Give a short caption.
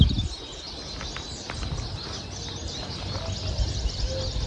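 A horse whinnies.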